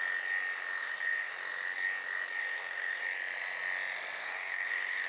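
Electric dog clippers fitted with a number 7 blade, running with a steady high whine as they shave a standard poodle's coat close to the skin.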